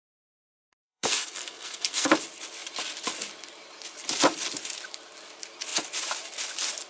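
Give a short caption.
Eggs clicking and knocking against a plastic penguin-shaped egg holder as they are loaded into it and set in a steel pot of water, a string of sharp clicks starting after a brief silence.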